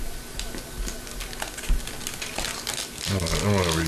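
Clear plastic wrapping on a trading-card box crinkling and crackling, with many small sharp clicks, as the box is being unwrapped. A short hum or word from a man's voice comes in near the end.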